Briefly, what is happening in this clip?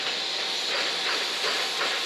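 JR Freight EF210 electric locomotive hauling a container train past at low speed: a steady hiss that grows louder as it comes near.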